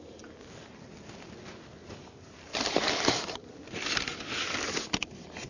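Kraft paper sleeve and cardboard packing crinkling and rustling as a potted plant is pulled out of a shipping box. It comes in two bursts, starting about two and a half seconds in.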